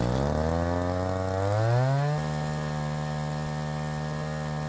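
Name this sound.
brush cutter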